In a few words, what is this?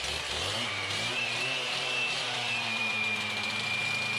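concrete saw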